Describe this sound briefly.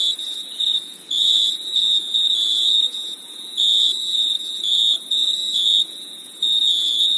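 Cricket chirping.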